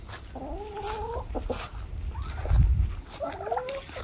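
Two drawn-out animal calls, each under a second and rising slightly in pitch, the first about half a second in and a shorter one near the end, with a low thump around three seconds in.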